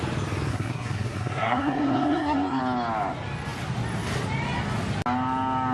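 Cattle mooing: one long moo that rises and then falls in pitch, about two seconds in, and a second moo starting near the end, over a steady low background rumble.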